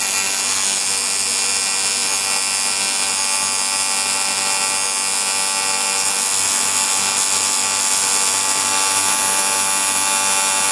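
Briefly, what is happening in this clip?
AC TIG welding arc on aluminium, a steady electrical buzz as weld is built up on a motorcycle crankcase.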